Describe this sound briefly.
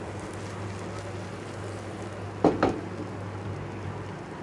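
Beaten egg with chopped onion, tomato and green chilli frying in an oiled pan, a steady sizzle over a low steady hum.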